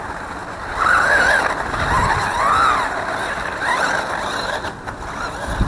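Brushless electric motor of an MJX Hyper Go 1/14-scale RC car whining as it drives over grass, its pitch rising and falling with the throttle, most strongly from about one to three seconds in.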